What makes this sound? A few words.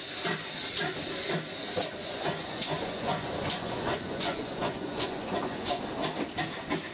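steam locomotive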